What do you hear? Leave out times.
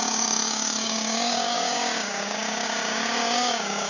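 Nitro glow engine (Savage XL 4.6 cc, two-stroke) of a 1/8-scale HPI Trophy Truggy RC truggy being driven, revving high and dropping back to idle over and over.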